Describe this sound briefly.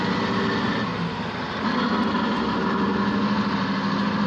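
Komatsu HM400-2 haul truck's 15.2 L six-cylinder diesel engine running steadily, with a few abrupt shifts in level and pitch along the way.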